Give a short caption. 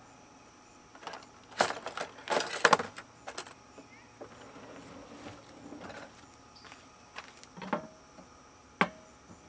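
Handling noise.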